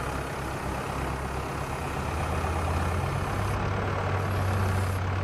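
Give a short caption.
Tractor engine running steadily while driving the hydraulic crane of a forestry trailer.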